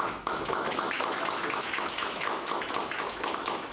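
Audience applauding: a dense, even run of many people's hand claps.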